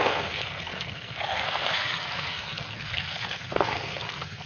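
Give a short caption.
Muddy water trickling and splashing steadily, with several louder splashes and pours as small fish and water are scooped with a plastic colander and tipped out.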